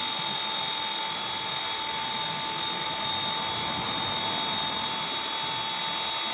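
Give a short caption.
Electric pressure washer running without a break: a steady whine from its motor and pump over the hiss of the water jet.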